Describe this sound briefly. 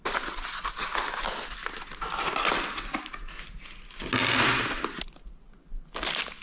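Paper and cardboard packaging rustling and crinkling as it is handled, in irregular bursts, with a few light clicks.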